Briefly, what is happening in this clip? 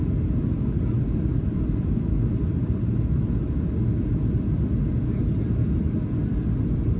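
Steady cabin rumble of a Boeing 737-900 on approach: engine and airflow noise heard from a window seat over the wing, even and unchanging, with a faint steady hum above it.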